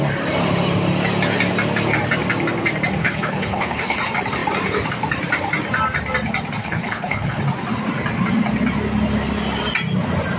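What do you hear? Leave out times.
Busy street-stall ambience.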